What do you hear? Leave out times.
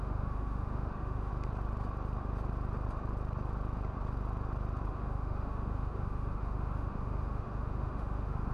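Steady drone of an OKA four-wheel-drive truck driving at low speed on a dirt road, heard from inside the cab: engine and tyre rumble.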